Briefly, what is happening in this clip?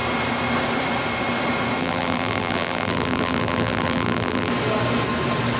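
Stelron RD-3 cam-driven index drive and its electric gear motor running a rotary dial machine: a steady mechanical hum and whine with several held tones.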